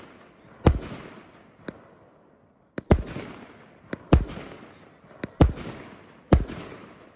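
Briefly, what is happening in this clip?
A 200-gram consumer fireworks cake firing its shots.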